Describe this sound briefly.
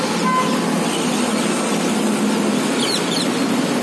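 Bird calls.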